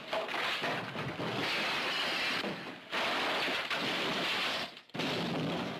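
A heavy safe dragged by a horse team, scraping and rumbling across wooden floorboards and the porch, in three long stretches with two short breaks.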